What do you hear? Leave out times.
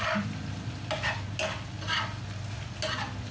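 Pork and tomato frying in a pan with a steady sizzle, while a spatula stirs and scrapes against the pan in frequent short strokes.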